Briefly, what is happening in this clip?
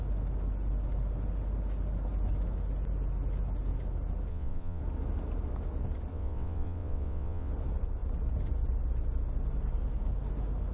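Steady engine and road drone of a motorhome cruising at highway speed, heard from inside the cab.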